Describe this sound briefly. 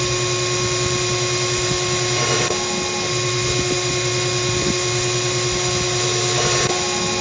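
CNC router spindle running steadily while a small end mill mills a brass lock plate, a constant machine whine with several fixed tones.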